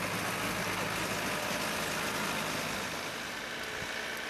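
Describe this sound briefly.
New Holland TV-series tracked tractor pulling a trail groomer drives past.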